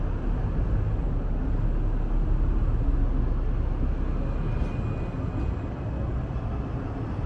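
Hong Kong double-decker tram running along its rails: a steady rumble of wheels and motor, with a brief faint high squeal about four and a half seconds in.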